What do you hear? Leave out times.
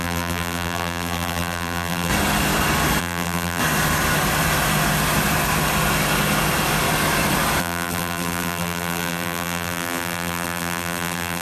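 Claas Lexion 760 combine harvester's diesel engine running steadily at idle, an even, unchanging drone with no speech over it.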